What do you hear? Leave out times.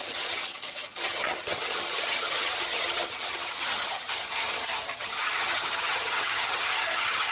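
Latex modelling balloons (260s) rubbing and squeaking against each other and against the hands as the finished balloon chicken is squeezed and shaped.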